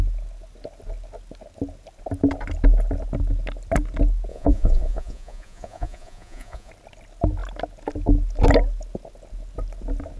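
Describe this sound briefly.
Muffled sound from a camera held underwater in a pond: irregular low rumbles and swells of water movement with scattered sharp clicks and knocks, as goldfish and carp swim up against it.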